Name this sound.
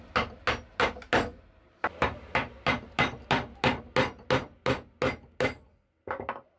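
chisel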